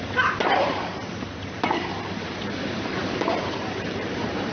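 Tennis ball struck by racket strings in a baseline rally: three sharp hits, each about a second and a half after the last.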